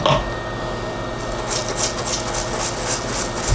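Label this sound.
scrubbing brush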